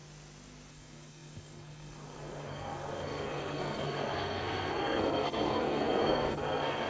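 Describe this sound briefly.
Steady low electrical hum with hiss over the tape's title cards.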